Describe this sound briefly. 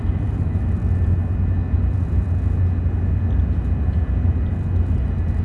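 Steady low rumble of a Joetsu Shinkansen bullet train running at speed, heard from inside the passenger cabin.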